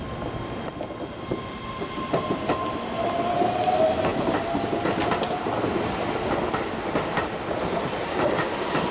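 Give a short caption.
Keihan 10000 series electric train pulling out of the station. Its traction motors whine, rising in pitch as it gathers speed, and its wheels click over the rail joints and points.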